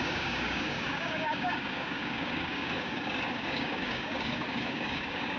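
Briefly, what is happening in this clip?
Diesel engines of two ACE 12XW hydra cranes running under load during a lift.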